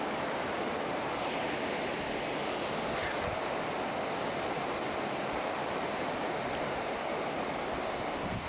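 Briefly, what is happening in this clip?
Steady rushing outdoor noise of wind and water.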